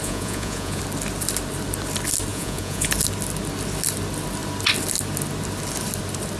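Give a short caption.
Tortoise biting and tearing fresh molokheiya (jute mallow) leaves.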